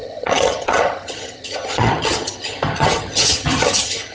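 Chopped garlic scraped off a chopping board into a coated pot with a wooden spoon, with a few sharp knocks about a second in. Then the wooden spoon stirs and scrapes dry rice frying in oil around the pot.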